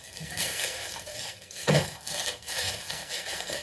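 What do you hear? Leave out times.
Papery garlic skins crackling and rustling as garlic bulbs are peeled and broken apart by hand.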